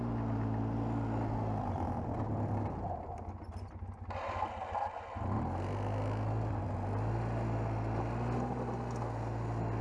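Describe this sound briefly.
2002 Polaris Sportsman 700 ATV's twin-cylinder four-stroke engine running as the quad is ridden.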